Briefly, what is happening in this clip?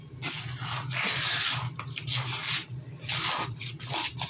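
Thick spackle-and-flour paste being stirred with a utensil in a plastic tub.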